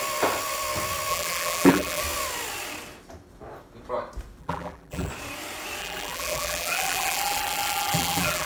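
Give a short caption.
A 4050 brushless electric motor driving a homemade pump.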